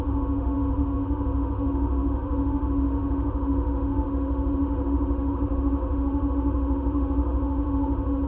Mont-Saint-Guibert, Belgique - The dump
This factory is using biogas in aim to produce energy. Gas comes from the biggest dump of Belgium. Recording of an enormous burning torch, using contact microphone.
Mont-Saint-Guibert, Belgium